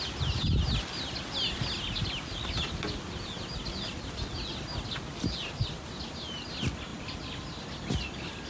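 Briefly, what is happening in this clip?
Native chickens clucking, over a steady run of quick, high, falling chirps and a few sharp clicks.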